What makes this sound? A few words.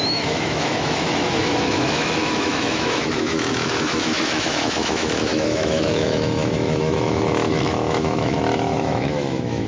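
motorcycle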